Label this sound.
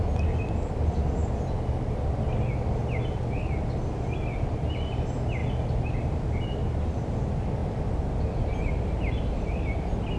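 bird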